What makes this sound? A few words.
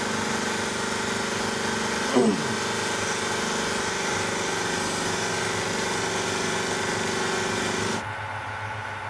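bench polisher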